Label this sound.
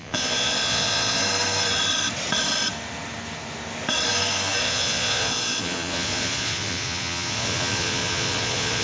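overlock machine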